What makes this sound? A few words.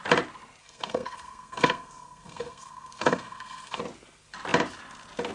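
wooden knocking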